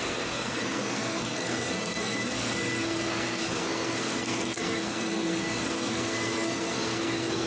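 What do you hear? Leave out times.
Hoover backpack vacuum running steadily while its wand and floor tool are pushed across carpet, with a steady whine and a few sharp clicks.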